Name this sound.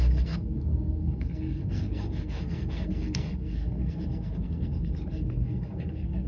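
pencil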